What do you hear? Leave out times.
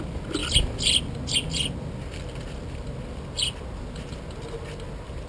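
Small birds chirping in short, quick runs of three or four high notes, several times over.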